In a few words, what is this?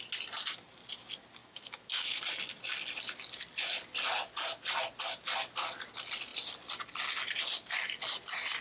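scrubbing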